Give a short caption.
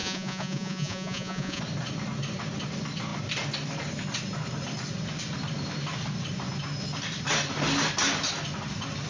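Forging power press running with a steady machine hum.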